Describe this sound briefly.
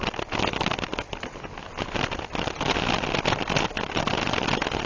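Wind and road rush while cycling.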